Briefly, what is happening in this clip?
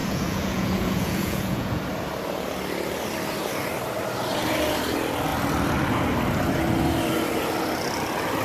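Steady traffic noise from a busy city road, cars, trucks and motorcycles passing with a continuous rumble.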